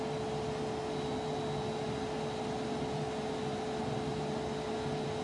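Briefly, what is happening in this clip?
Vacuum cleaner running steadily with a motor whine.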